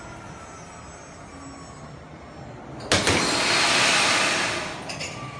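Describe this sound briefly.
Zip line trolley running in along the steel cable: a faint whirr.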